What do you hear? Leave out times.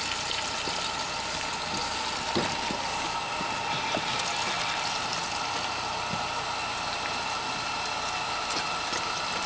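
Steady hiss with a few faint, even hum tones and scattered soft clicks.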